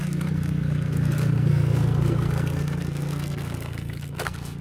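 A motor vehicle's engine hum swells and fades as it passes, over the crinkle of a plastic snack bag being pulled open by hand. A single sharp click near the end.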